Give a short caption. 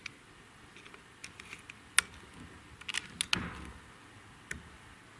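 Metallic clicks and knocks of an Air Arms S510 PCP air rifle's action being worked by hand at the breech, coming in irregular clusters.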